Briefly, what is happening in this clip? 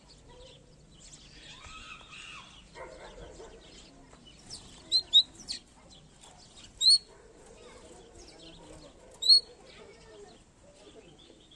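Domestic canary giving a few loud, short, sharp chirps.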